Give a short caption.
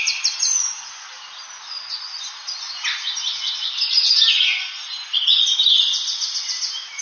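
Songbirds singing.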